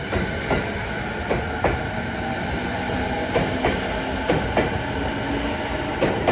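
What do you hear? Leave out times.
Izukyu 3000 series electric train (ex-JR 209 series) pulling out of the station. Its wheels click over rail joints in a string of sharp clacks, over a steady rumble and a faint motor whine that rises slowly in pitch as it gathers speed.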